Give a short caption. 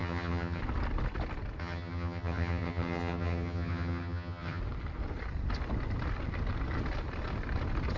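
Downhill mountain bike ridden fast on a dirt trail.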